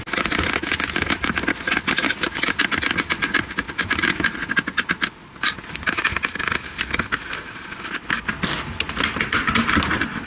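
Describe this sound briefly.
Metal hand tools clicking, tapping and scraping against the metal housings of a hammer drill as it is taken apart.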